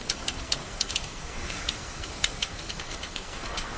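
Computer keyboard being typed on: a quick run of key clicks in the first second, then a few scattered keystrokes.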